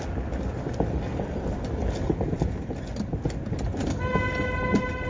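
Rattling and clanking of a bicycle towing a camper trailer as it rolls over stone-slab paving, with a steady rumble and frequent small knocks. About two-thirds of the way in, a steady horn-like tone joins and holds for a few seconds.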